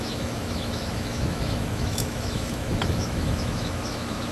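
4-ton R-22 air-conditioner condensing unit running, its compressor and fan giving a steady low hum. A sharp click sounds a little after two seconds in, and faint high chirping runs behind.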